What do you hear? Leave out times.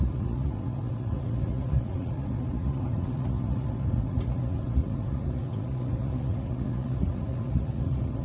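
Rotary drum cheese grater shredding a block of cheddar, with irregular scraping and small clicks and knocks, over a steady low hum throughout.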